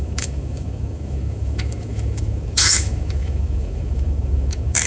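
Nylon zip tie being pulled tight through its ratcheting head: two short zipping bursts, about three seconds in and just after five seconds, with faint clicks of handling between them over a low steady hum.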